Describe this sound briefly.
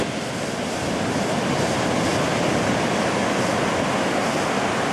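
Ocean surf breaking and washing up the beach in a steady roar, with wind buffeting the microphone.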